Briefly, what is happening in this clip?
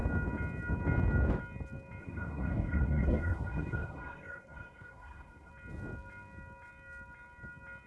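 Level crossing warning bells ringing steadily while the crossing is active, signalling an approaching train.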